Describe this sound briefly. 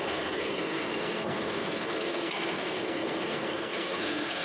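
Bandsaw running steadily, its blade cutting through a thick block of burl wood.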